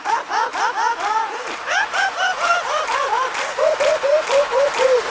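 Recorded laugh track: one person's high-pitched laughter in a long unbroken run of quick ha-ha-ha pulses, about five a second.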